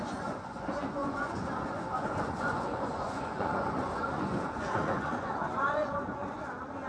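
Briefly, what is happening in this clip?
Passenger train running, heard from inside the carriage as a steady rumble, with indistinct voices talking over it.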